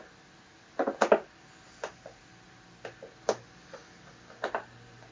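Scattered short clicks and light scratches, some in quick clusters of two or three, from a cat batting and clawing at a piece of packing twine dragged over carpet.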